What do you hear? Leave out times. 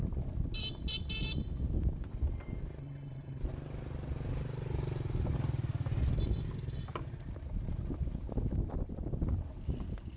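A bicycle riding over a wooden plank bridge: a continuous low rumble, with the tyres knocking and rattling over the loose planks.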